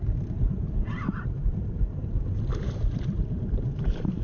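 Steady wind rumble on the microphone over a small boat's outboard engine running and water washing along the hull.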